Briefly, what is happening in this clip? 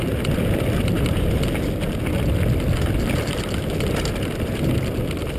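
Mountain bike riding fast over rough, gravelly forest singletrack, heard from a camera on the bike: wind rumbling on the microphone, tyres on gravel and the bike rattling.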